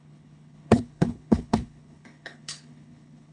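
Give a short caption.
Sharp clicks and taps of a small hand tool working at a wall fitting.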